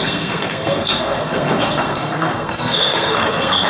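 Table tennis balls clicking off bats and pinging on table tops, an irregular run of sharp pocks from more than one table at once.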